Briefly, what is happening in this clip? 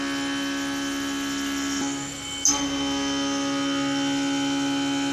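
Solid carbide end mill milling steel with chatter: a steady hum of many ringing tones.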